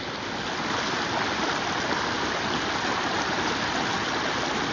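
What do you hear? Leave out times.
A mountain creek running over rocks and boulders: a steady rushing and gurgling of water.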